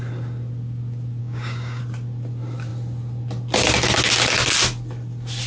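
A tarot deck being shuffled: a quick flurry of cards riffling against each other for about a second, about three and a half seconds in.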